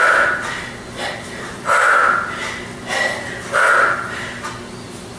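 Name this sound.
breathing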